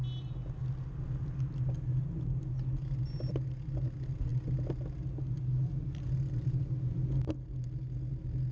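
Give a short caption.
Steady low wind rumble on a bicycle-mounted action camera's microphone, mixed with tyre noise on asphalt as the bike rolls down the pass road.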